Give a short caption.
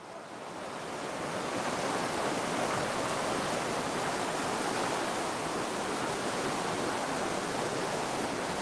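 Steady rush of a mountain stream running over rocks.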